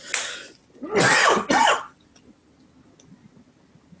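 A man coughs twice: a short cough about a third of a second in, then a longer, louder one at about one to two seconds.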